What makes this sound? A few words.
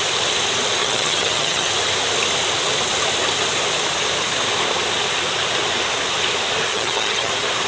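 stream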